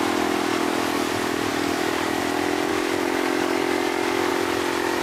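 Saito FG-20 20cc four-stroke gasoline engine of a radio-controlled Cessna 182 model airplane in flight, a faint, steady drone as the plane flies overhead.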